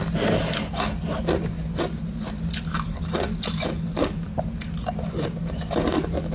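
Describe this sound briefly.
Chunks of ice being bitten and crunched in a person's mouth.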